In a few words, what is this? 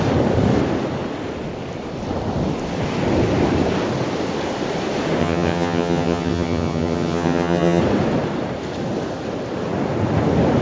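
sea waves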